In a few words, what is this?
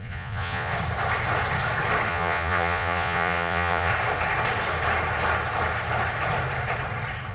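applause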